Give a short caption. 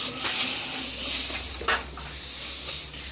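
Dry grain rustling as hands stir and scoop it in a tub.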